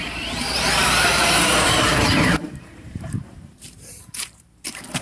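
RC car running fast on concrete close by, its motor whine rising steadily in pitch, then cutting off abruptly about two and a half seconds in. A few footsteps and scuffs follow.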